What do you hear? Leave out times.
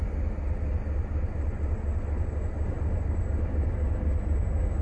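Two diesel locomotives, a D12E and a D11H, running with a deep, rapidly pulsing engine rumble that grows slowly louder as the freight train approaches inside a railway tunnel.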